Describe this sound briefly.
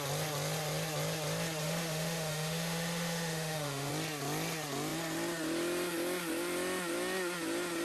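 Poulan P3314 33cc two-stroke chainsaw engine running just after starting.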